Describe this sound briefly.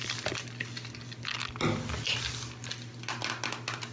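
Fingers and nails tapping and scratching on the plastic case of a Suave deodorant stick: irregular sharp taps, some in quick runs, with short stretches of scratchy rubbing.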